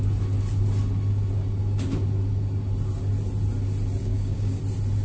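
Steady low mechanical hum, with one short knock about two seconds in.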